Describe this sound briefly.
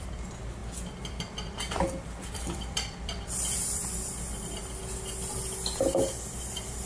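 Metal cookware being handled on a stovetop: pots, a pan and a stainless-steel lid clinking and clanking.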